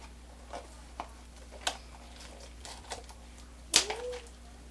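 Scattered sharp clicks and crinkles of plastic shrink-wrap being torn at and a small cardboard blind box being handled, about five in all, the loudest snap about four seconds in.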